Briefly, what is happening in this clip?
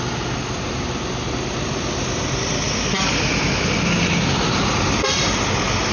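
Heavy diesel trucks running and passing close by on a hill road.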